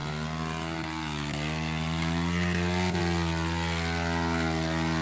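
Off-road vehicle's engine held at high revs, a loud steady drone that wavers slightly up and down in pitch.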